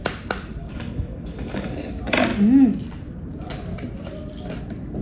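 A metal utensil tapping on the shell of a balut (boiled fertilised duck egg) to crack it. There is a quick run of sharp taps, about four a second, in the first second, then a few softer taps later on.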